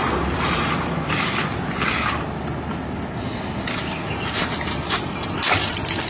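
Floor-standing hand air pump being worked in short, uneven strokes, each a brief hiss of air, pressurising a half-filled plastic bottle water rocket.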